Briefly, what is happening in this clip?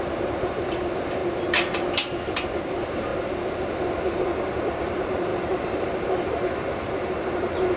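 Class 90 electric locomotive standing with its equipment running, giving a steady hum over the general rail-yard noise.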